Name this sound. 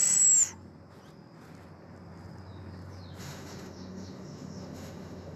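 monkey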